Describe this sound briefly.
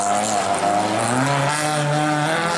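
Several autocross race cars running hard round the circuit, engines revving up and falling away again and again as they change gear and brake for corners, often more than one engine at a time.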